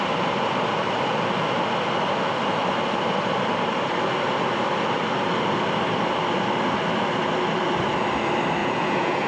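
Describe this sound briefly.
Jetboil Flash canister stove burner running steadily at full flame under a one-litre cup holding one cup of water.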